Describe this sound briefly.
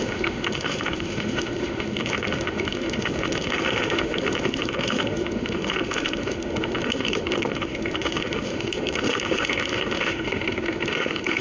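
Mountain bike rolling over wet dirt and gravel tracks, heard through a handlebar-mounted camera: a steady rush of tyre and wind noise.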